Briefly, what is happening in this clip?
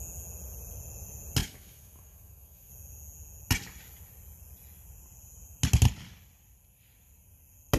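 A series of sharp, loud bangs.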